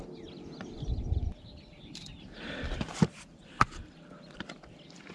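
Handling sounds as a largemouth bass is held on a fish measuring board: low rumbling at first, then two sharp clicks a little over half a second apart, about three seconds in, and a few faint ticks.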